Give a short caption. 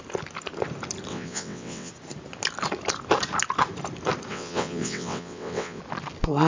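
Close-miked chewing of a mouthful of spicy kimchi pasta: a dense, irregular stream of small mouth clicks and smacks.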